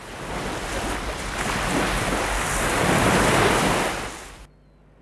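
Sea surf breaking against rocks: a rushing wash of surf that swells to a peak and then cuts off suddenly about four and a half seconds in.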